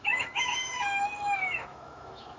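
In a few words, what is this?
rooster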